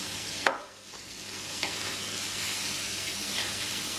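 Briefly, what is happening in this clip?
Strips of chicken sizzling as they fry in a pan, stirred and scraped with a wooden spatula.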